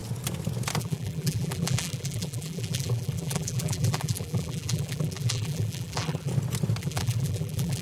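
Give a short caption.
Wood fire burning in a stone fireplace, crackling with frequent sharp pops and snaps at irregular intervals over a steady low rumble.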